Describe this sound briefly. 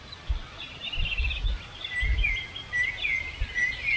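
Several wild birds calling and trilling.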